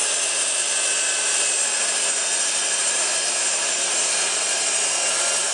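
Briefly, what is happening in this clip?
Miter saw running and crosscutting alder boards, a steady high motor whine with the blade cutting through the wood.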